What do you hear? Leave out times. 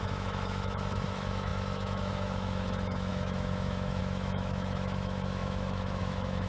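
Allis-Chalmers crawler tractor's engine running steadily as the loader crawler drives and turns on its tracks.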